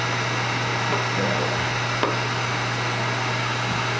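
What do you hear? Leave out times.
Handheld heat gun running steadily.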